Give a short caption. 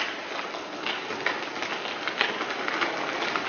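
Bicycle tyres rolling over a crushed-stone trail surface: a steady crunching hiss with frequent small clicks and rattles from the gravel and the bike.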